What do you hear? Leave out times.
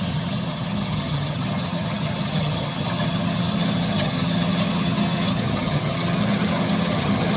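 Kubota DC70 rice combine harvester's diesel engine running steadily while it cuts and threshes rice, a low even hum.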